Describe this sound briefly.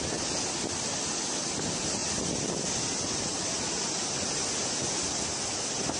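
Muddy flash-flood water rushing down a wide riverbed as one steady, unbroken wash of noise, with wind buffeting the microphone.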